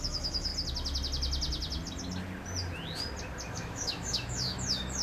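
A bird singing: a fast high trill for about three seconds, then a run of separate high falling notes, over a low steady hum.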